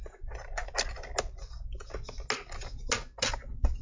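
A thin pry tool scraping and clicking in the seam of an Asus ROG G513QY laptop's plastic bottom cover as it is worked open: an uneven series of sharp clicks, the loudest two about two and a half and three seconds in.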